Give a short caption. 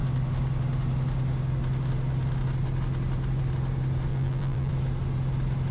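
Diesel engine of a heavily loaded semi truck pulling steadily under load, heard from inside the cab.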